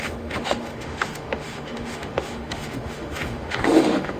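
Gloved hands handling a foil Capri Sun drink pouch while sealing its straw hole: faint scattered crinkles and small clicks, with a louder rustle about four seconds in.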